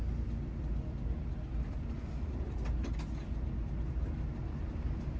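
Intercity coach's diesel engine running, heard from inside the passenger cabin as the bus rolls slowly: a steady low rumble with a few faint clicks about two and a half seconds in.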